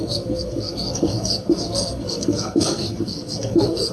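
Marker pen writing on a whiteboard: a run of short scratching strokes with a few soft taps of the tip on the board, the loudest taps near the end.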